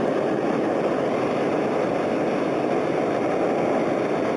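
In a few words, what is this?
balloon burner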